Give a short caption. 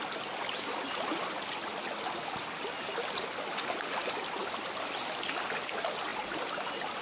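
Shallow stream running over rocks.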